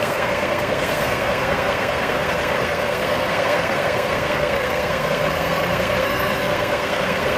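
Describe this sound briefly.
Heavy Western Star truck's diesel engine idling steadily as the truck rolls slowly along under a man's pull.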